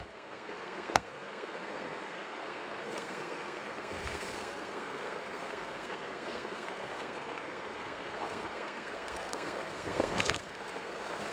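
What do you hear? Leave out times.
Axe blows chopping into a dead tree trunk.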